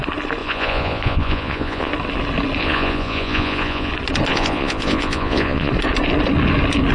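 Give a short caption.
Trek Fuel EX 7 full-suspension mountain bike rolling along a dirt singletrack: steady tyre and drivetrain noise with frequent sharp clicks and knocks as it goes over bumps and roots.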